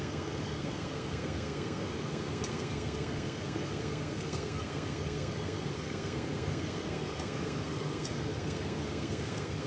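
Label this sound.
cabinet fan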